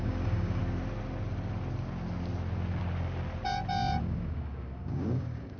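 Car engine running, fading away, with a car horn giving two short toots about three and a half seconds in.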